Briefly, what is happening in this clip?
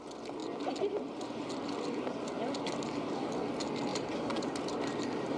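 Indistinct voices over a steady outdoor hubbub, with many small clicks and knocks scattered throughout.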